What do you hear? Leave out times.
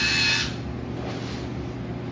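LEGO Mindstorms EV3 robot's electric drive motors whirring in spurts as it is steered by remote.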